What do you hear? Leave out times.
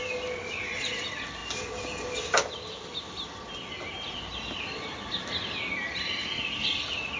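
A dove flapping its wings in a wire cage, with small birds chirping in the background.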